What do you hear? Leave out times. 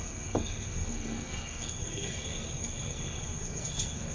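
A metal spoon stirring yogurt and mayonnaise in a steel bowl, giving a few light clinks against the metal. A steady high-pitched trill runs underneath throughout.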